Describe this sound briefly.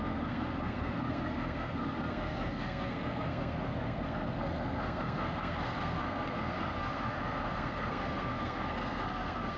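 DBR-class diesel locomotive's V8 EMD 645 two-stroke engine running steadily at low throttle as the locomotive moves slowly away, with a steady high whine over the engine note. It fades slightly as the locomotive draws off.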